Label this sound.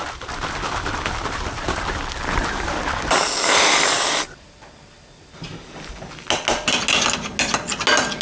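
utensil clinking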